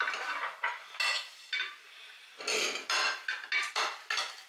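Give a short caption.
Cutlery clinking and scraping against plates and dishes, in irregular short clatters throughout.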